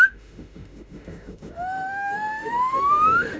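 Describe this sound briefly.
High, clear whistle-like tones.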